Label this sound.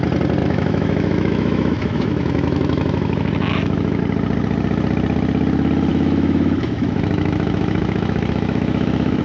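motorcycle engine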